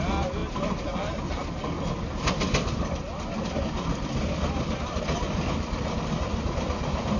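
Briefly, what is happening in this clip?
Steam roller's steam engine running steadily as the roller drives along, with a few sharp clicks.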